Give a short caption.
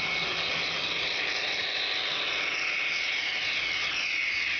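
Model trains running on the layout: a steady whirring hiss of metal wheels on rail and motor whine.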